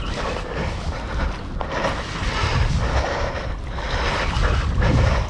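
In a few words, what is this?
wind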